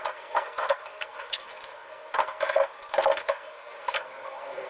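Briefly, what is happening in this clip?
Glass bottles clinking and knocking against each other and the refrigerator's wire shelves as they are stacked back in.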